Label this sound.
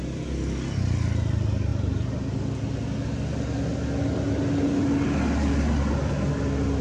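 vehicle engine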